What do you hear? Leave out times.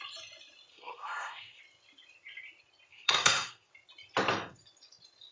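Spatula scraping and knocking against a wok as stir-fried choy sum is pushed out onto a plate.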